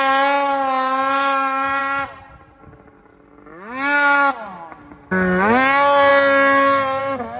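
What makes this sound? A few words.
snowmobile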